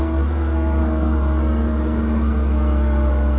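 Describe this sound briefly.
Cat 306 excavator's diesel engine and hydraulics running steadily, heard from inside the cab as the boom and bucket are worked.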